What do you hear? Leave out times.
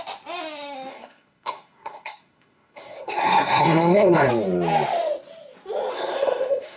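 Baby laughing in repeated bouts of hearty belly laughs.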